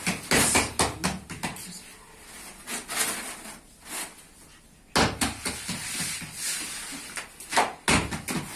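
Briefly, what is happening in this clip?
Hands patting and pressing rounds of flatbread dough on a cloth: an irregular run of soft taps and pats, with a few sharper knocks.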